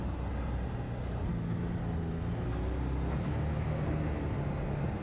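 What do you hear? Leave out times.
Can-Am Maverick X3 Turbo RR side-by-side under way, its turbocharged three-cylinder engine running continuously with the pitch drifting up and down as the throttle and speed change.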